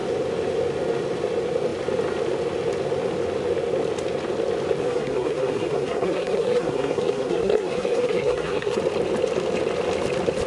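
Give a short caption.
Steady, loud roar of a car driving through a road tunnel, engine and tyre noise filling the space. It starts abruptly and cuts off suddenly.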